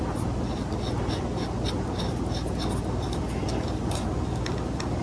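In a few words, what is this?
threaded rod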